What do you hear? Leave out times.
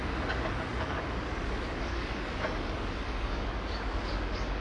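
Steady outdoor background rumble with hiss, loud and unbroken.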